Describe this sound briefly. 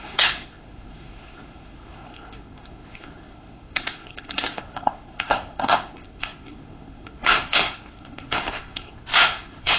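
Bolt of an S&T PGM Mini Hecate .338 airsoft sniper rifle being worked by hand.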